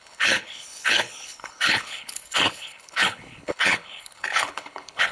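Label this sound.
dog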